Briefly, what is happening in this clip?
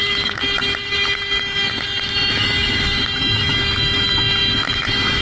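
Raindrops ticking sharply and irregularly on the helmet-mounted action camera over a steady hiss of wet-road traffic.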